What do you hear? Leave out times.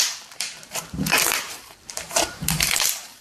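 Crunchy slime being squeezed and pressed by hand, giving crackling, popping clicks.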